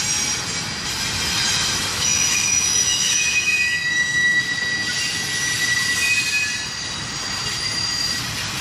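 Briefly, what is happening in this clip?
Double-stack intermodal well cars of a Norfolk Southern freight train rolling through a sharp curve: steel wheels squealing against the rail in high tones that shift and come and go, over a steady low rumble of wheels on track.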